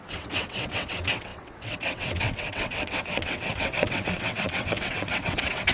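Hand saw cutting through a dead log: a few slow strokes, a short pause, then quick, even back-and-forth strokes from about two seconds in, stopping just before the end.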